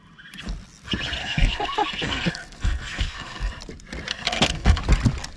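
Commotion of a hooked bass being fought and landed beside a boat: water splashing and thumps on the deck, with a short wavering cry about one and a half seconds in.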